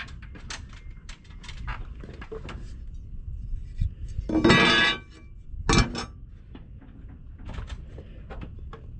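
Scattered light metallic clinks and knocks from tools and boards being handled on the roof framing. A louder scraping rush comes about four and a half seconds in, followed by a sharp knock.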